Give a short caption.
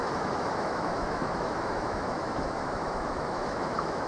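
Wind buffeting the microphone over a choppy lake, with the water's wash underneath, fading slightly as it goes.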